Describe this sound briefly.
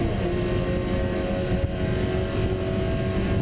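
Spec Miata race car's four-cylinder engine under hard throttle, heard from inside the stripped cockpit.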